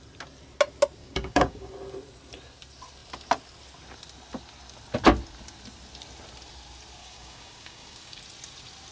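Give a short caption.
Meatballs and sliced onion frying in a pan with a steady sizzle, broken by a few sharp knocks.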